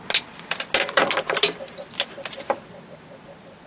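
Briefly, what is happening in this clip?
Plastic Copic art markers clicking and clattering as they are picked up, uncapped and set down on a wooden desk.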